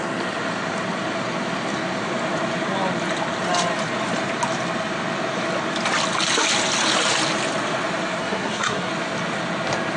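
Water moving and lapping, with a brief swirl and splash a little past halfway as a large tarpon feeds at the surface, over a steady background hum. A single sharp click near the end.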